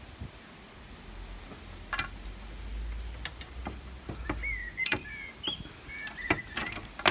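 Metal hand tools clicking and clinking on a chrome antenna joint as an adjustable spanner and mole grips tighten it, with a quick run of clinks near the end as the tools are released.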